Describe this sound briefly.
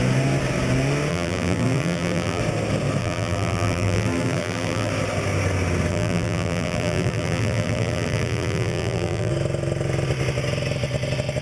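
1970 Scorpion Stinger 640 snowmobile's two-stroke engine running under way.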